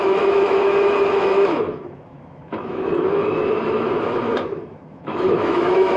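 Electric blender motor running fast, blending bananas with milk and sugar into a milkshake. About one and a half seconds in it winds down and stops, starts again suddenly a second later, then stops once more after a click and restarts near the end.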